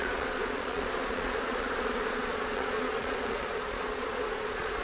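Honey bees buzzing on a brood frame lifted from an open hive: a steady, even hum of the colony.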